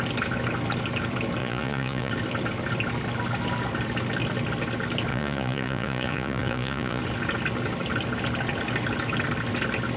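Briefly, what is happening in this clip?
Aquarium water trickling and dripping steadily, with a low steady hum underneath.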